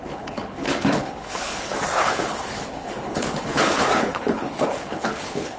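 Cardboard box being opened and handled by hand: cardboard scraping and rustling, with several sharp knocks.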